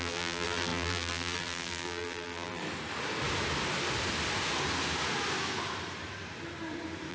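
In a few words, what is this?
pool water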